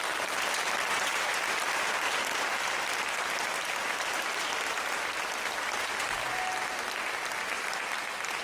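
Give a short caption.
Audience applauding.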